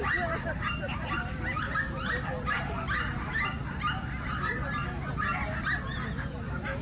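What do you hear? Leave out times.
Dogs barking.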